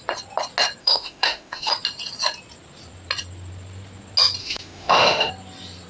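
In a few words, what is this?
saucepan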